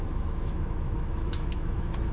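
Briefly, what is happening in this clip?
Truck engine idling, heard from inside the cab as a steady low rumble, with a few faint, irregular clicks.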